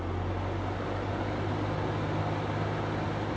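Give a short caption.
Berns Air King 20-inch box fan running, a steady hum of motor and air from the blades.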